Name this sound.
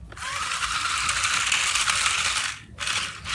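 RC car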